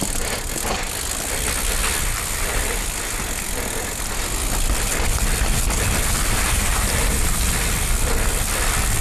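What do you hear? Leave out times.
Bicycle riding fast down a rough dirt trail: wind rumbling on the camera microphone, with the tyres and frame rattling over the ground.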